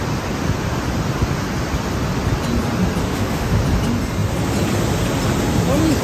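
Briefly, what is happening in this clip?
Steady, loud rushing of a turquoise mountain river tumbling through a narrow rock gorge below the walkway.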